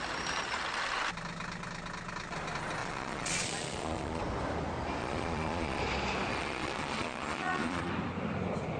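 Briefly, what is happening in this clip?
Street traffic of buses and taxis running.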